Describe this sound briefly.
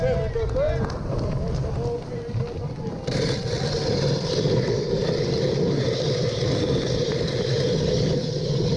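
Dog sled moving fast over packed snow.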